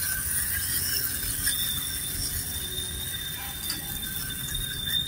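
Small electric motor of a battery-powered toy train whirring as it runs on a plastic track, with a thin steady whine from about one and a half seconds in that stops shortly before the end.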